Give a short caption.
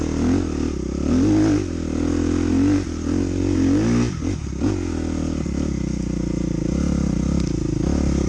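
Dirt bike engine under way, revving up and down over and over as the throttle is opened and closed.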